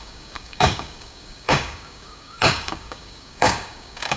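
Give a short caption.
Sharp chopping knocks.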